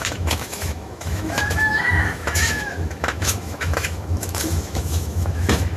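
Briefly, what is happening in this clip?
A stack of printer paper being leafed through and rustled.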